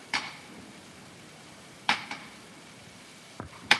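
A few scattered sharp knocks over quiet background noise, the loudest just before the end.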